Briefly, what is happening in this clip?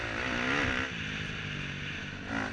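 KTM 250 dirt bike engine revving hard, its pitch climbing and dropping over and over as the rider works the throttle and gears along the track.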